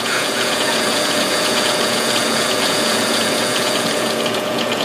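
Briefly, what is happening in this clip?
Small metal lathe running with the steel end mill holder turning in its spindle, taking a light cleanup pass along the holder.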